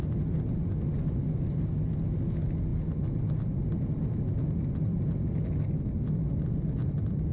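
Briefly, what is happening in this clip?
Cabin noise of a Boeing 777-300ER during its takeoff roll and initial climb, heard from a rear window seat: a loud, steady low rumble from the GE90 engines at takeoff thrust.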